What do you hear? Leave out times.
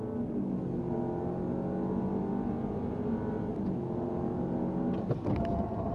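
Audi car's engine heard from inside the cabin while driving on a race track. Its pitch climbs and falls back several times as the car accelerates.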